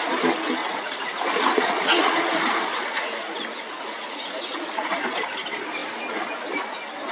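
Water sloshing and splashing as two African elephants wrestle in a waterhole, under a steady high-pitched insect trill that pulses every second or so.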